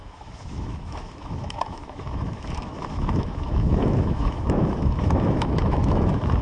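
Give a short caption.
Mountain bike rolling downhill on a gravel track: tyres rumbling and rattling over loose stones with wind buffeting the microphone.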